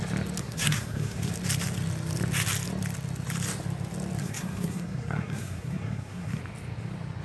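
Footsteps crunching through dry fallen leaves, about one step a second, over a steady low rumble.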